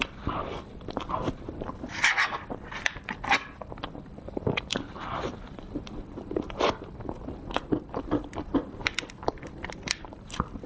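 Close-miked mouth sounds of a person eating whipped-cream cake with chocolate cookie crumbs: chewing and wet lip smacks, heard as many short, irregular clicks.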